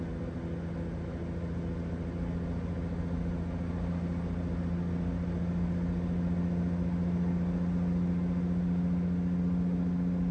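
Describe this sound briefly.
Peterbilt 379's diesel engine and road noise heard from inside the cab while cruising, a steady engine drone.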